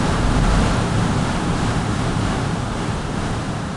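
Steady hiss of room noise with a low rumble underneath, a little stronger in the first second, and no distinct events.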